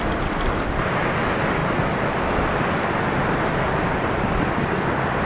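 Steady rushing of wind across open ground, an even hiss with no distinct events.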